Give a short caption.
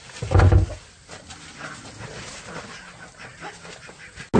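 Chickens clucking.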